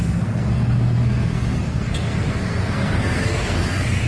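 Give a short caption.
Street traffic: a steady low engine hum with several vehicles passing one after another, each rising and fading.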